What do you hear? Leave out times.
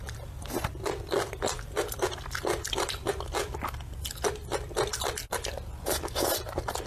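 A person eating spicy rice noodles, slurping and chewing close to the microphone: an irregular run of short, sharp mouth clicks and bites.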